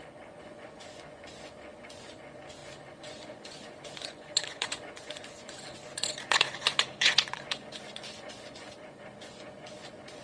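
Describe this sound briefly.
Aerosol can of Dupli-Color sandable primer spraying in short bursts to lay down a thin first coat.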